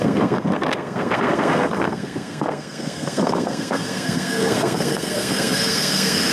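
Hull Trains Class 180 diesel multiple unit pulling away under power as its coaches pass close by, its engines running with a steady whine that comes in about halfway through. Irregular gusts of wind buffet the microphone, mostly in the first half.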